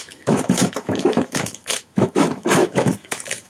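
Pokémon trading-card packaging handled by hand: booster-pack wrappers and cardboard giving irregular crinkling and rustling with small clicks and taps.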